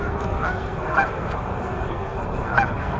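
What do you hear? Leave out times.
Geese honking: a dozen or so short, separate honks at an uneven pace.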